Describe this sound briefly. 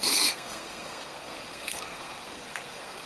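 Steady hiss of heavy rain falling at night during a thunderstorm.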